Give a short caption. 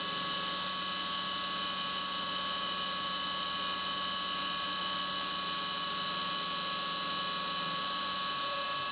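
CNC milling machine's spindle running with flood coolant spraying as an end mill makes light flattening passes in a steel part.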